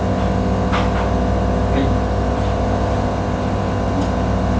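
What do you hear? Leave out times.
High-flow nasal cannula unit running at 30 L/min: a steady machine hum with the rush of airflow, with a few faint clicks.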